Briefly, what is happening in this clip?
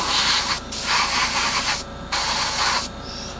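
Airbrush spraying primer onto a small plastic model part.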